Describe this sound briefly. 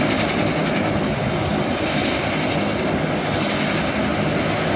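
De Havilland Canada Dash 8-300's twin Pratt & Whitney Canada PW123 turboprops running at taxi power: a steady low propeller drone under a rushing turbine noise, growing steadily louder as the aircraft taxis closer.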